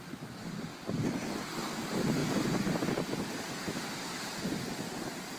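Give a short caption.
Hurricane-swell surf breaking and washing up the beach, with wind buffeting the microphone.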